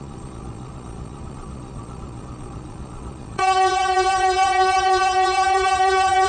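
Diesel locomotive horn sounding one long, steady blast. It starts suddenly about three and a half seconds in, over a low rumble, and lasts about three seconds.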